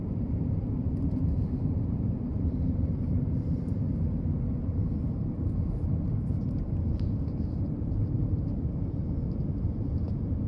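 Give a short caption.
Steady low rumble of a car being driven, engine and tyre noise heard from inside the cabin, with a few faint clicks.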